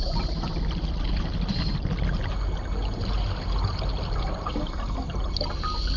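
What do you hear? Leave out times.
Underwater scuba-diving sound: a steady bubbling crackle over a low rumble.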